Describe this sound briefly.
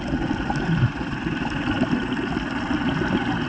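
Underwater rumble of water moving past the camera housing.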